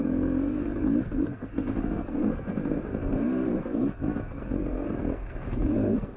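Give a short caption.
KTM enduro motorcycle engine climbing a rocky trail, revving up and down over and over as the throttle is worked, with frequent knocks and clatter from the bike over rocks.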